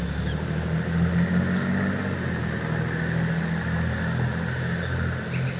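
A steady low engine hum, with a few short, faint high bird chirps near the start and again near the end.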